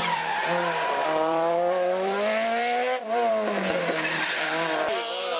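Rally car engine revving hard through a tight tarmac hairpin and accelerating away, with tyre squeal. The engine's pitch climbs, drops sharply about three seconds in at a gear change or lift, then climbs again.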